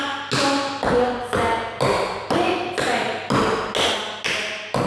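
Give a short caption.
Tap shoes' metal taps striking a wooden floor in quick, rhythmic tap-dance patterns.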